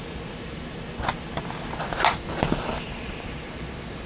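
Handling noise from a magazine being held and moved: a few small paper crinkles and taps, with one sharp click a little past two seconds in.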